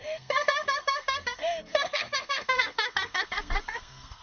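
A woman laughing in a long, fast run of high-pitched 'ha's.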